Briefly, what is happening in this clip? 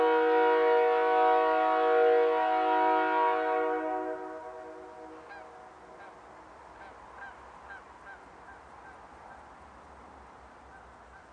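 Air horn of a CN GE diesel locomotive sounding one long blast, a chord of several steady notes.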